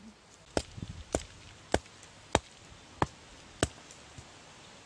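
A stone striking the top of a wooden stake to drive it into the soil: six sharp knocks, evenly spaced a little over half a second apart.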